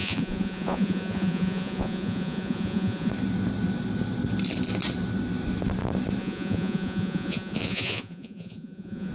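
Wooden dominoes toppling onto a table in short runs of quick, hard clicks: one run near the start, a couple more past the middle and one shortly before the end, over a steady low hum.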